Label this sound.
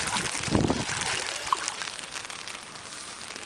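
wind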